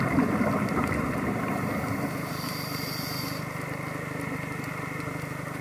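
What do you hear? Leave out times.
Underwater ambience on a scuba dive: a steady low hum with the diver's regulator breathing.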